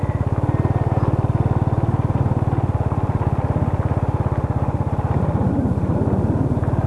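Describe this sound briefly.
Small motorcycle engine running at low speed.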